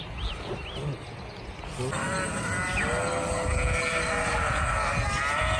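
A few faint high chirps, then about two seconds in a grazing flock of sheep starts bleating, several animals calling over one another in long, drawn-out bleats.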